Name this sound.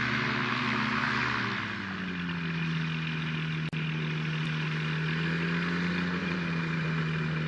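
gyroplane engine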